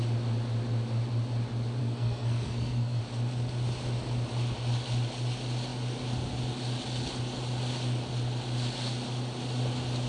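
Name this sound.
outboard motor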